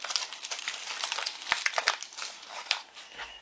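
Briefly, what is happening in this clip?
Plastic packaging crinkling and rustling by hand, with irregular sharp clicks, as a Mini Brands blind-ball capsule and its small wrapped toy are opened.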